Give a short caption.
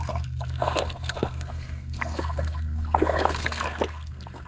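Water splashing and sloshing beside a kayak as a hooked ladyfish thrashes at the surface while being reeled in, over a steady low hum.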